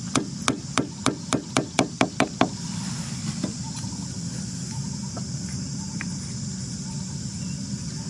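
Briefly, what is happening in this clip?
Hammer driving a wooden stake into sandy ground.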